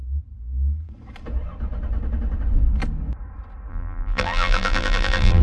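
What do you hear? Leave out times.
2005 Jaguar S-Type's 3.0-litre V6 being started: a couple of clicks.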